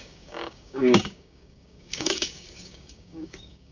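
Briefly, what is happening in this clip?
A dodos, the chisel blade on a long pole used to harvest oil palm, chopping into the palm's crown.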